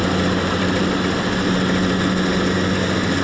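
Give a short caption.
Kubota DC-70 rice combine harvester running as it cuts the crop: a steady, loud diesel drone.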